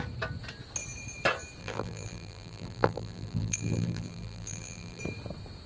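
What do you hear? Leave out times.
Shovel digging in sandy soil: low scraping scoops broken by sharp, briefly ringing clinks.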